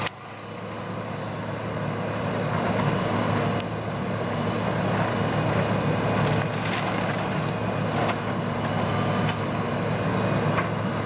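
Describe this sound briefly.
John Deere 230LC excavator's diesel engine running steadily under load as its bucket crushes a small wooden shed, wood creaking and splintering, with a handful of sharp cracks as boards break.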